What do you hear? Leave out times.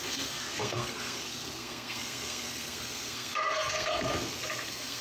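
Dishes and utensils clinking and clattering in a kitchen, in scattered short knocks over a steady hiss.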